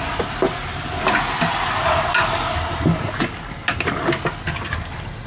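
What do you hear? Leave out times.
Duck pieces sizzling in a hot metal pot as they are stir-fried, with a utensil clicking and scraping against the pot.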